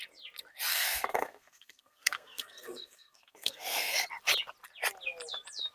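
Thick curry poured from a steel bowl onto a plate of rice, followed by wet sounds of the rice being mixed and squeezed by hand. Small birds chirp repeatedly in the background, each call a short, quick, falling chirp.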